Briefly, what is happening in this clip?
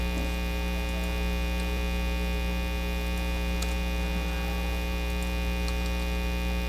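Steady electrical mains hum with a long series of overtones, unchanging throughout.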